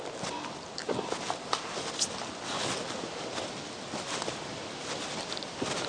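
Footsteps over a floor littered with sticks, leaves and rubble, with scattered sharp snaps and cracks underfoot.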